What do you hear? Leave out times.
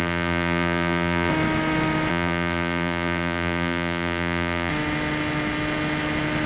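Electric motor and propeller of a Tek Sumo foam flying wing, heard from the onboard camera in flight: a steady whine of several tones over rushing air.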